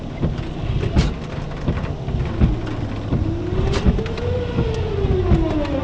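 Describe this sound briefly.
An outdoor tornado warning siren wailing.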